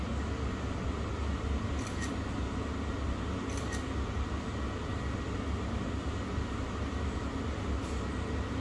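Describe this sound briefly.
Steady low droning room noise.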